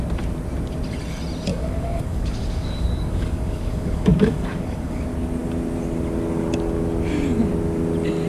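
A small boat's motor hums steadily over a low rumble, its pitch holding level. A second, fuller hum joins about halfway through.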